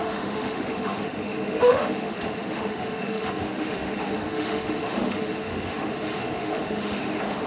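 Steel spoon stirring and scraping a thick ragi flour and jaggery batter in a stainless steel pan as it cooks, with a sharp metallic clink of spoon on pan about two seconds in.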